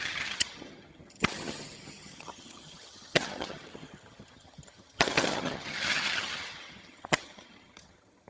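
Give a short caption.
Lesli Thunder Tales 36-shot salute cake firing.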